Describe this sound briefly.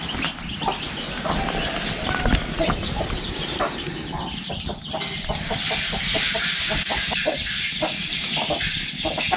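Chickens clucking in the background.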